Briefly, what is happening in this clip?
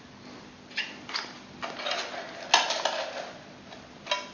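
Irregular light clicks and taps on glass, a few with a brief ring: yellow-bellied sliders' claws scraping and knocking against the aquarium glass as they paddle at the surface.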